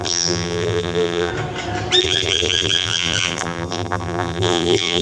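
Rose-ringed (Indian ringneck) parakeet calling: a short high call about half a second in, then a rapid run of chirps, about seven a second, lasting about a second midway, with a few more calls near the end.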